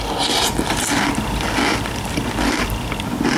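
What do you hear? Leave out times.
A mouthful of crunchy vanilla cereal in milk being chewed with the mouth closed.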